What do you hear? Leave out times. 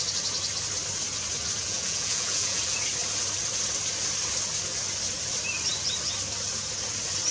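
Artificial rain from an aviary sprinkler falling through the foliage.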